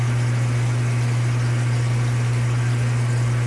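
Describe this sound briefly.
A steady low hum at an unchanging level, over a constant faint crackling hiss.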